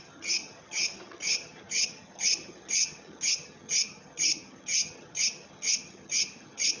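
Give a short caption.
Katydid (bush cricket) singing.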